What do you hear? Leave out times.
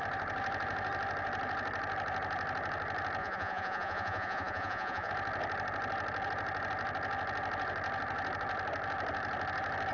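Zetor 25 tractor's two-cylinder diesel engine running at a steady speed as the tractor drives, heard loud and close to its upright exhaust stack.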